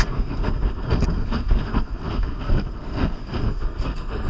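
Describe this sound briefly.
Wind buffeting the microphone, with a heavy low rumble and scattered knocks from handling on the boat.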